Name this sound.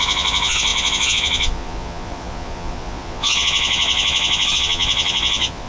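animal call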